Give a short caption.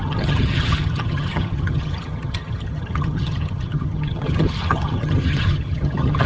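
Wind noise on the microphone over water slapping and splashing against a moving kayak's hull, with scattered light ticks and splashes throughout.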